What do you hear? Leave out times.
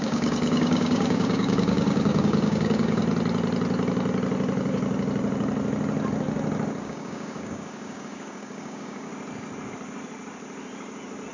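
Vehicle engines running and passing, a low hum that swells and fades several times.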